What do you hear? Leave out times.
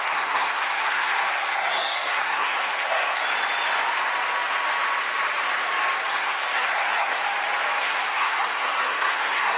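Large audience applauding steadily, a dense, sustained clapping.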